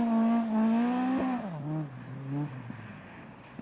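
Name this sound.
rally car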